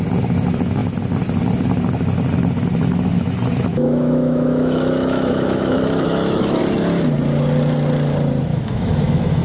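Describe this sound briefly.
Chevelle SS's V8 engine running with a steady low rumble. In the last part of the sound its pitch shifts up and down in steps.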